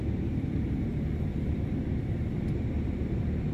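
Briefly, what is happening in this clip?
Steady in-flight cabin noise of a Boeing 787-8 Dreamliner, heard from inside the cabin by a window next to the engine: an even, deep rush of engine and airflow that does not change.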